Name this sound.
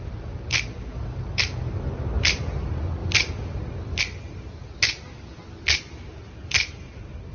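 clicking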